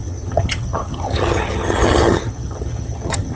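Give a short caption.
Close-miked mouth sounds of eating rice and mutton curry by hand: wet chewing, lip smacks and quick clicky bites in an irregular run.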